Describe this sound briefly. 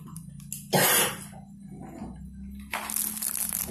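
Packaging being handled: plastic and cardboard rustling and tearing.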